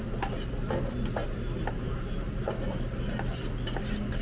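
Grilled picanha being slid off a metal skewer and sliced with a large knife on a plastic cutting board: scattered clicks and knocks of blade and skewer on the board, over a steady low hum.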